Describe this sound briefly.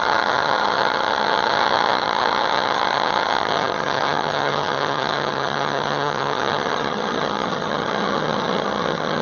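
Valmet 603S feller buncher's diesel engine running steadily as its hydraulics work the felling head.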